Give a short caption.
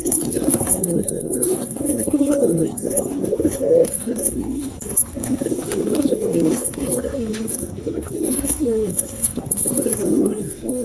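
Domestic pigeons cooing, their low coos overlapping without a break.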